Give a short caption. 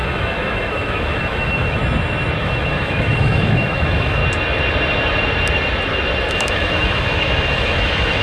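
Airbus A320 jet engines running at low taxi power as the airliner lines up to take off.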